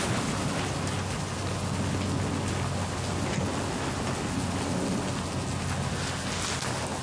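Steady outdoor background hiss with a low hum, and a couple of faint knocks as the wooden-framed screen door of the fly cage is swung shut.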